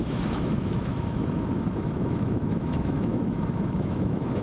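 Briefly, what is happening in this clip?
Wind rushing over the microphone of a handlebar-mounted GoPro Hero 2 on a moving bicycle: a loud, steady rumble of wind noise, with a few brief hissier swells.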